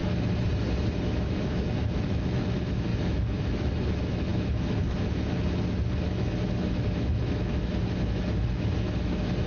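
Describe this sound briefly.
Cabin noise of an Embraer E170 jet taxiing: a steady low rumble from its engines at taxi power.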